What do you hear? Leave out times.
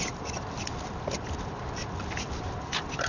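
Bimanual ALOHA robot arms at work: a steady low hum and hiss with scattered small clicks and rustles from the grippers and the cloth and objects they handle.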